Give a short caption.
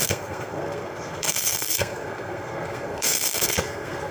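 Stick-welding arc on steel plate, struck and broken over and over.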